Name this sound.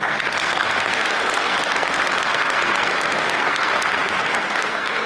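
applause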